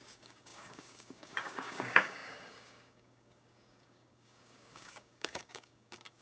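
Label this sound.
cooler bag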